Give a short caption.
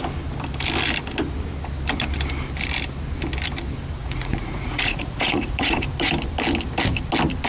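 Hand socket ratchet clicking in repeated short strokes as it backs out a 13 mm lower engine-mount bolt.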